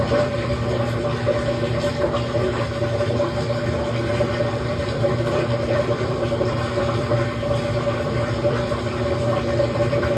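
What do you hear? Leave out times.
Samsung top-load washing machine running a quick wash cycle: a steady motor hum with water noise, unchanging throughout.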